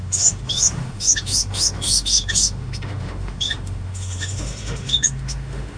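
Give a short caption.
Small aviary finches and waxbills chirping and twittering: a constant stream of short, high notes, broken by several flurries of fast repeated notes.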